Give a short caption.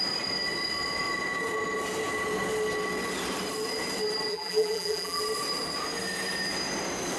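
New York City Subway 1 train's steel wheels squealing on the sharp curve of the old South Ferry loop as the cars pass slowly through the station. Several steady high-pitched squeal tones come and go over the rumble of the cars.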